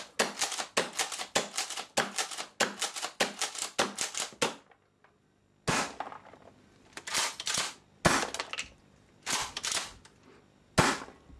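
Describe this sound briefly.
Tokyo Marui M870 gas-powered airsoft shotgun being pumped and fired over and over: quick runs of sharp clacks and pops.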